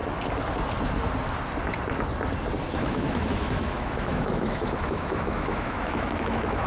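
City street traffic with a steady low rumble, overlaid by many scattered light clicks and taps.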